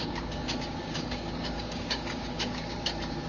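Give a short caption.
Tractor diesel engine running steadily, heard from inside the cab while towing a feed trailer over a paddock.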